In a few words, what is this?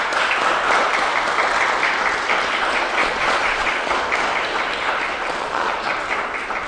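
applause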